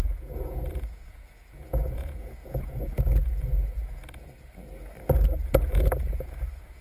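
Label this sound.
underwater water movement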